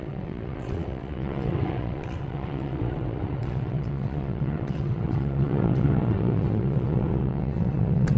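Low, steady outdoor rumble that slowly grows louder, with a few faint clicks over it.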